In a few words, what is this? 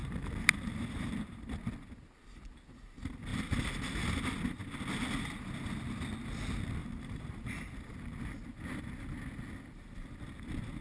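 wind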